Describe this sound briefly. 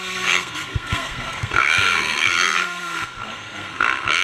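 KTM 125 two-stroke motocross bike's engine being ridden hard, its pitch climbing and dropping over and over as the throttle is opened and shut through the gears.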